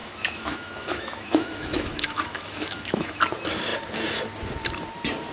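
A person chewing food close to the microphone, with a run of short, irregular wet mouth clicks and smacks.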